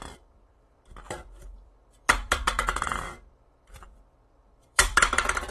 Sound effects > Objects / House appliances
OBJCont-Blue Snowball Microphone, CU Aluminum Can, Drop Nicholas Judy TDC
An aluminum can being dropped.